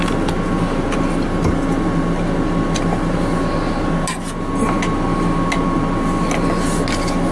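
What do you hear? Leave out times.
Scattered light clicks and taps of a plastic cooling fan and its metal retaining clip being worked onto an electric motor shaft by hand.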